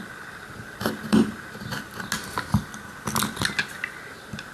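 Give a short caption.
Hands handling a lock cylinder, its key on a ring and picking tools on a rubber mat: scattered small metallic clicks and taps.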